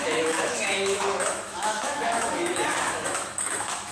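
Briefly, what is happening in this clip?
Table tennis ball rallied forehand to forehand: a steady run of sharp clicks as the ball strikes the paddles and bounces on the table. Voices talk in the background.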